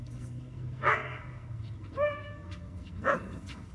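Dog barking three times, about a second apart, while the dogs play; the middle bark is longer and more drawn out than the other two.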